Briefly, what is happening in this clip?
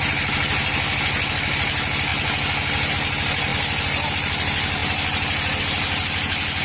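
Band sawmill running steadily with a low machine drone as its blade saws a log lengthwise into slabs.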